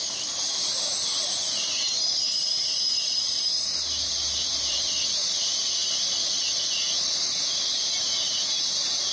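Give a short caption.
Steady high-pitched hiss that holds level throughout.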